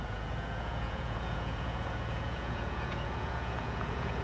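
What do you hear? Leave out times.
Diesel engines of a mini bulldozer and dump trucks working: a steady low rumble, with the engine note rising and falling now and then.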